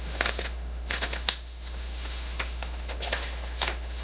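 Sheet of paper being handled: scattered short rustles and light crinkles, several close together about a second in and again near the end, over a steady low hum.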